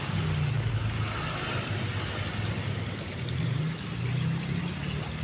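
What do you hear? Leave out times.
Steady low hum of motor traffic.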